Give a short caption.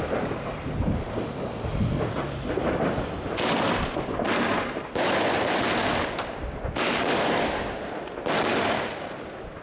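Broekhoff Star Twister 20 mm firework cake firing its shots in quick succession.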